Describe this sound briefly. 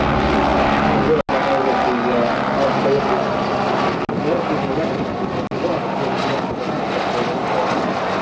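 Westland Wasp HAS1 helicopter flying a display, its turboshaft engine and rotor running steadily overhead.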